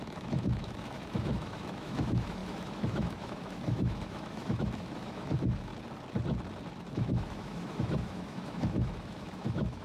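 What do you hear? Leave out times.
Heavy rain hissing on a car's windshield and body.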